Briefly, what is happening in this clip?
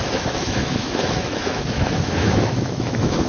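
Wind buffeting the microphone of a camera moving fast down a ski slope, a loud rushing noise with low gusty rumbles, mixed with the hiss and scrape of sliding over snow.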